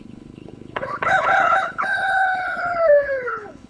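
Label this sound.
rooster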